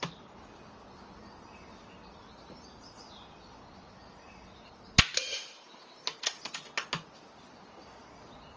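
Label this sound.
air rifle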